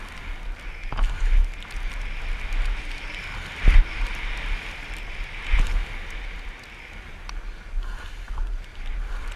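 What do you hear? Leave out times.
Fat bike descending a wet dirt trail at speed, heard from a helmet camera: a steady rush of wind and tyre noise, broken by sharp knocks and jolts as the bike hits bumps.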